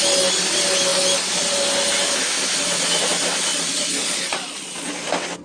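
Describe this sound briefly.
Compressed-air spray gun hissing in bursts as it sprays paint.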